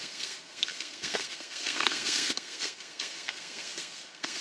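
Irregular rustling and crinkling with a few light knocks, as of nylon camping gear being handled, loudest about two seconds in.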